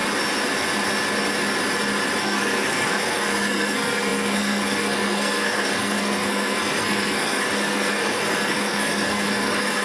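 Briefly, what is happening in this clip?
CNC roll turning lathe cutting grooves into a large metal roll: a steady, loud machining noise of the tool shearing off hot chips over the hum of the machine's drive, with a few steady tones running through it.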